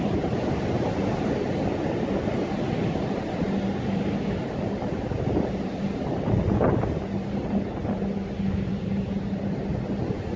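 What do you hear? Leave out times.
Wind and rough sea rushing past a large container ship under way, over a steady low hum from the ship. The noise rises and falls in gusts.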